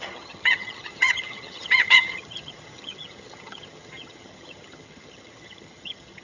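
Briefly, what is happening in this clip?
Black-necked stilts calling with short, sharp single notes.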